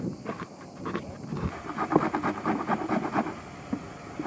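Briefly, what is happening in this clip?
A round stone crushing walnuts in a wooden bowl, a few dull crunches.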